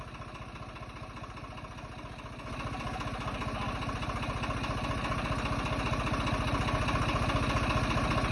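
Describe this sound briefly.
Swaraj 855 tractor's three-cylinder diesel engine running with an even exhaust beat.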